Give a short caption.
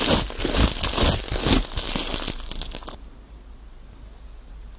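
Crunchy slime being squished and stretched by hand, giving dense, fast crackling and crinkling.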